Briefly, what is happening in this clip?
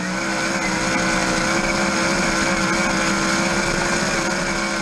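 Engines of competition pulling tractors and a modified four-wheel-drive pulling truck running hard under load.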